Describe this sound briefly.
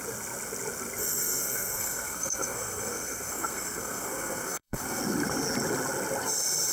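Underwater ambience of a scuba dive: a diver's regulator breathing, with repeated hissing breaths and rushing swells of exhaled bubbles.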